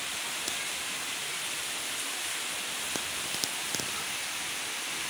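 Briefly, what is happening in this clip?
Steady rain falling.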